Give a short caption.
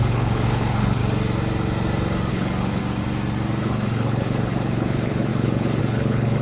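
Air-cooled Briggs & Stratton Intek V-Twin petrol engine of a Husqvarna R 214TC rider mower running steadily.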